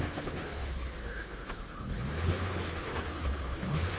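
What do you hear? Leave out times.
Lada Niva's four-cylinder engine revving unevenly, rising and falling again and again, as the car crawls along a rutted dirt track.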